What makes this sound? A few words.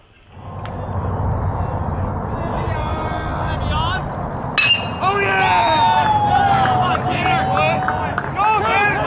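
baseball bat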